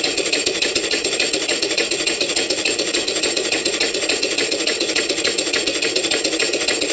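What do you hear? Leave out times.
Stuart No. 1 model steam engine, a single-cylinder vertical engine, running steadily with a rapid, even beat and light mechanical clatter. It runs smoothly, its main bearing top cap adjusted to clamp slightly tighter on the crankshaft.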